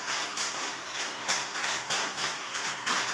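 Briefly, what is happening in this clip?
Hail pelting down hard: a dense, continuous clatter of many quick irregular hits over a steady hiss.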